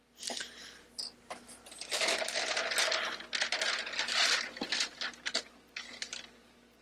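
Plastic miniature sprue being handled close to the microphone: a quick, irregular run of clicks, rattles and crinkling, busiest around the middle, then it stops.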